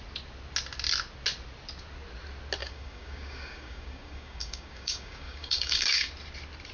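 Plastic wrapping crinkling and snapping as it is peeled off the cap of a Ramune bottle, with scattered sharp plastic clicks, the loudest about six seconds in.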